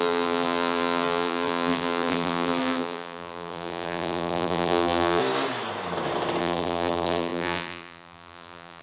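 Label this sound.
edger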